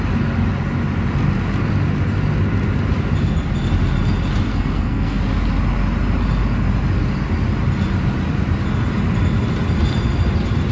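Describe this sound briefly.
Cabin sound of a Volvo B9SALF articulated bus under way: its Volvo D9B diesel and Voith automatic gearbox running under a steady low rumble of road noise.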